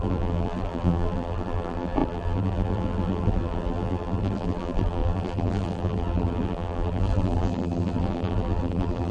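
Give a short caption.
Vehicle driving slowly: steady engine and road rumble.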